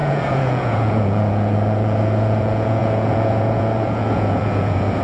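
Car driving along a road, engine running steadily under a haze of road and wind noise; the engine note drops a step about half a second in. The sound fades in at the start.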